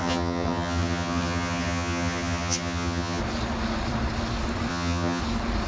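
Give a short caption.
Spinning reel being cranked steadily on a fast retrieve of a blade bait, its gears giving a steady whir, with wind rumbling on the microphone and two faint ticks early on.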